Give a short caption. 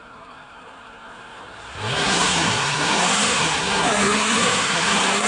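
Mercedes-Benz SL500's V8 engine revved with the bonnet open.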